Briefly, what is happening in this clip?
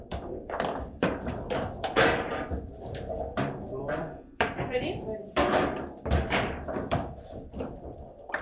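Table football play: the ball cracking off the plastic players, rods knocking and clacking, and sharp shots banging around the table in irregular bursts. There are a few brief lulls when the ball is out of play.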